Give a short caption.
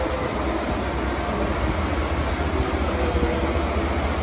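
DE10 diesel-hydraulic locomotive idling with a steady low engine rumble.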